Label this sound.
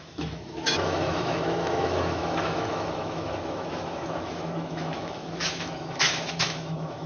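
gas torch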